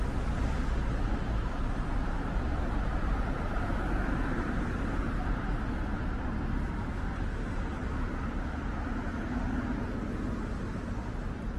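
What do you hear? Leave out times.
Street traffic.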